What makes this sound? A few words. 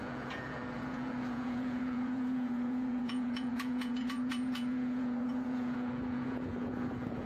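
ratchet wrench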